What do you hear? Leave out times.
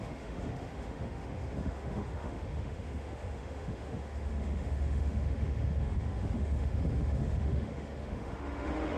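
Heavy harvest-machinery engine running with a deep rumble.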